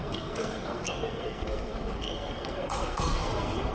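Murmur of voices in a large sports hall, with two brief high squeaks and then two sharp metallic clicks a third of a second apart, about three seconds in, as foil blades meet.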